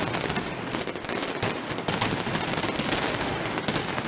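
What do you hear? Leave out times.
Mascletà firecrackers going off in a dense, unbroken barrage of loud bangs and crackling, with no pauses.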